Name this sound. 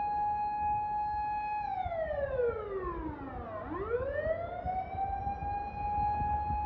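siren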